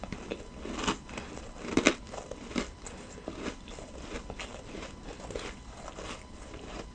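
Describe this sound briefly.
A mouthful of ice being chewed up close, with many short crunches.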